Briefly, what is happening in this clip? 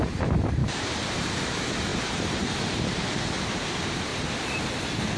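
Rough, storm-driven sea surf breaking, with gusty wind buffeting the microphone.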